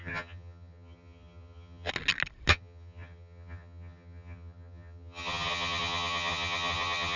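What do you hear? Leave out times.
Rustling and a few sharp snaps of someone pushing through dry scrub.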